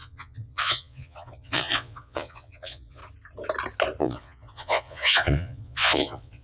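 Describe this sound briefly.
Cardboard packaging of a desktop microphone stand being opened by hand.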